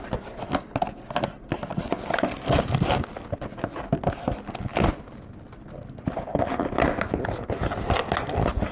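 Plastic shrink wrap crinkling and tearing as a cardboard trading-card box is unwrapped and opened by hand, with scattered sharp clicks and taps of the cardboard.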